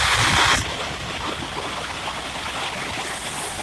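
A CRH high-speed train passes at speed with a rushing sound of air and rolling noise. The rush is loud at first, drops sharply about a second in, and then goes on steadily at a lower level with a low rumble.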